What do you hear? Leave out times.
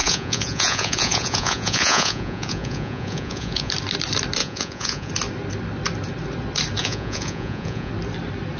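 Plastic wrapper of a baseball card pack being torn open and crinkled.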